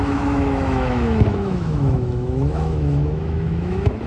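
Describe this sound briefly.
Car engine revved hard over and over, its pitch climbing and sagging several times over a steady rushing noise.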